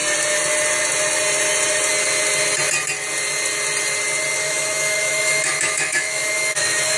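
Tilt-head stand mixer running steadily on high speed, its motor whining as the wire whisk whips egg whites toward stiff peaks. A few sharp clinks come about two and a half seconds in and again about five and a half seconds in.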